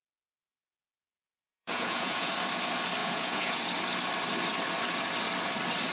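Silence for almost two seconds, then a steady rush of water in an aquarium, churned at the surface, starting suddenly.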